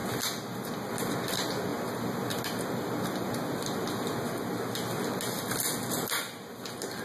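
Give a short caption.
Plastic bacon package being opened and handled: irregular crinkling and sharp little clicks over a steady background hiss.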